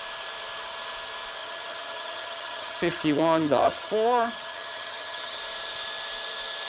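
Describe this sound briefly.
CPAP blower fan running at full speed.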